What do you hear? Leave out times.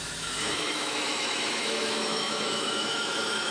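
Electric belt grinder grinding the edge bevel of a forged steel axe head before hardening: a steady, loud grinding noise.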